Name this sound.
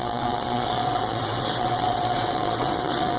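hum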